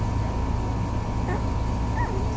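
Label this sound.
puppy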